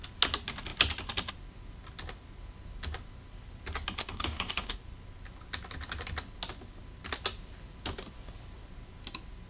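Computer keyboard typing in short bursts of keystrokes with pauses between. The busiest runs come about half a second in and again around three and a half to four and a half seconds in, with scattered single keystrokes later.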